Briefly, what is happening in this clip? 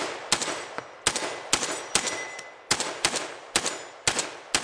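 Rock Island Armory VR80 gas-piston semi-automatic 12-gauge shotgun firing rapidly from a 19-round box magazine.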